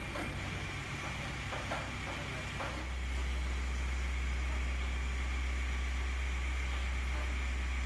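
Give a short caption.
A steady low machine drone, like an engine idling.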